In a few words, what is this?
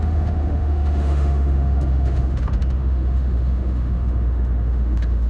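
car engine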